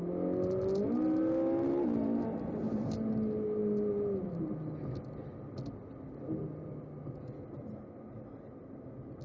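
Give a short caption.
Ferrari 458 Italia's V8 engine running under a steady drone, with two bursts of acceleration where the engine note rises in pitch.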